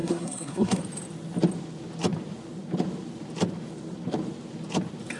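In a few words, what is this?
turn signal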